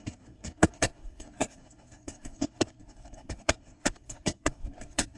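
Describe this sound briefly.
Hammer blows on a red-hot billhook blade lying on a steel block anvil as it is forged.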